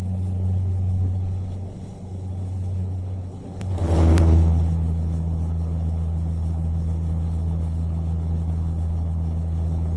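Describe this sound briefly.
Jet airliner cabin noise during the climb.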